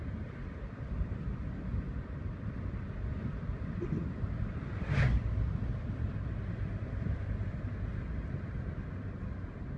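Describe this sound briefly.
A car driving on a paved road, heard from inside the cabin: steady engine and tyre noise.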